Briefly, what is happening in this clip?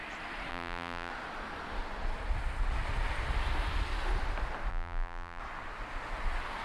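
Steady outdoor rushing noise that swells and eases.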